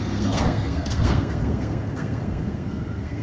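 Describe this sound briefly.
Bus engine and road rumble heard inside the cabin of a KSRTC bus on a winding ghat road.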